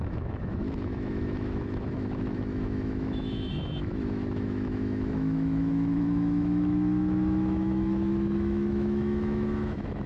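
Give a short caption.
Yamaha R1 crossplane inline-four with a Toce aftermarket exhaust, heard from the rider's seat while cruising under steady throttle, with wind rushing over the microphone. The engine note steps down at several gear changes.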